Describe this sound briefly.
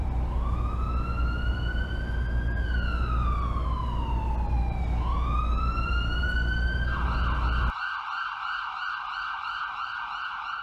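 Emergency-vehicle siren over a low, steady street rumble.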